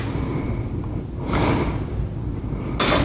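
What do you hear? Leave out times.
Plastic power-supply cable connectors being pulled off a power supply tester and handled.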